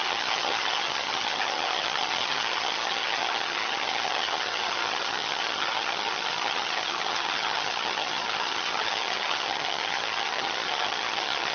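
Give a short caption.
Water running steadily and splashing into a small pond: an even rush that does not change.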